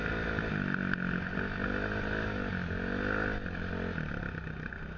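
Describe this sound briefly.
A 2008 Yamaha YZ450F single-cylinder four-stroke motocross engine under way.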